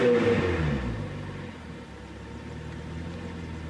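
Honda S2000's swapped-in F22 four-cylinder engine blipped right at the start, the revs falling away over about a second and settling into a steady idle.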